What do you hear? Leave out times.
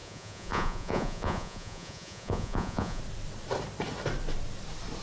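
A doctor's fingers knocking on a man's chest and shoulder, as in a percussion examination: short sharp taps, some single and some in quick twos and threes.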